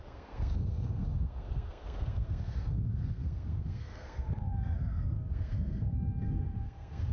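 Wind buffeting the microphone in gusts over the wash of surf breaking on a beach. Faint thin tones, some falling in pitch, sound about halfway through, and one steady tone near the end.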